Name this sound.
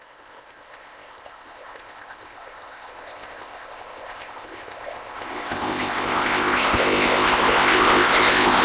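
running water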